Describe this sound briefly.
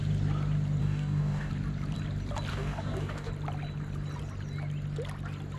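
River water flowing steadily.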